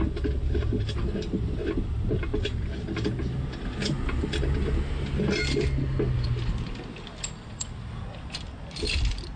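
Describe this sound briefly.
Metal parts clinking and jangling in several short clusters, handled during engine-removal work on a truck, over a steady low rumble.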